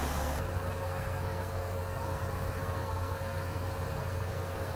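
Steady low hum with a faint, even high tone above it; the sound turns duller about half a second in.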